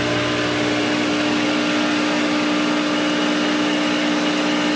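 Steady hum over a soft hiss from aquarium equipment (pumps, filters and air bubbling) running in the fish room.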